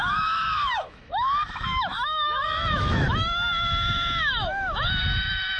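Two women screaming on a SlingShot reverse-bungee ride: a string of long, wavering screams with short breaks between them, over a low rumble.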